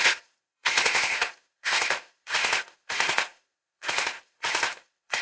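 Hydro Strike Pulsar Pro gel blaster's motor and gearbox firing about eight short bursts, each a rapid rattle of piston strokes, with short gaps between. The motor is being backed off from the bevel gear after being pushed in too far, where it gave a motor and gear whine; backing it off until it sounds smooth sets the pinion-to-bevel-gear engagement right.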